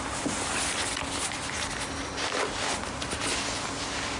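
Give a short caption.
Converse sneakers shifting on an artificial turf mat: scattered soft scuffs and footfalls of rubber soles.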